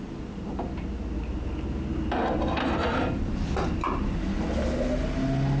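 Glass bottles clinking and knocking on a stainless steel table as they are set in place, loudest about two and a half and three and a half seconds in. Then the iFill filling machine's pump motor starts with a rising whine and runs steadily for about two seconds before cutting off, dispensing silicone oil into a bottle.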